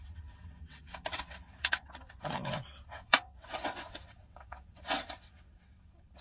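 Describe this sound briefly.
Aluminium foil lid being pried and peeled off the rim of a fibre takeout bowl: irregular crinkling and crackling of foil with scattered sharp clicks, over a low steady hum.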